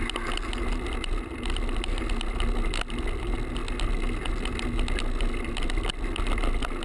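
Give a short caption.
A GoPro camera tied to a road bike's handlebar with a shoelace vibrating as the bike rides over pavement: a steady buzzing rattle with rapid clicks, the loose mount shaking against the bars.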